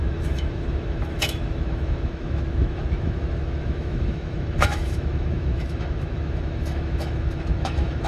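Wind rumbling on the microphone over surf at a rocky shore, with a few sharp clicks or knocks, the clearest about a second in and again about four and a half seconds in.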